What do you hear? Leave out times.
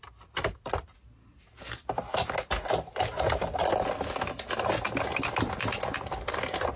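Cardstock and a cutting die in its plate sandwich being handled and run through a die-cutting machine.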